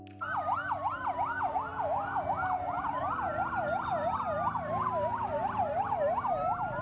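Fire engine sirens, starting suddenly about half a second in: one yelping rapidly up and down about three times a second, over a second siren in a slower rising and falling wail.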